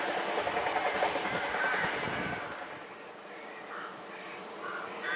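Omnéo double-deck electric train running away down the line, its wheels clattering rhythmically over the rails, cutting off about two and a half seconds in. After that it is quieter, with a bird calling a few times over a faint rail hum.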